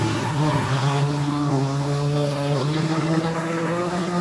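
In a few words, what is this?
race car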